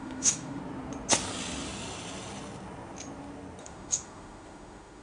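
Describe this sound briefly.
A match being struck.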